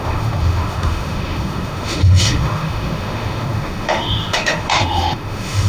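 Kitchen knife cutting through bread slices on a plastic cutting board: soft scraping and handling noise, a dull thud about one and a half seconds in, and a few sharp clicks between about three and a half and four and a half seconds in.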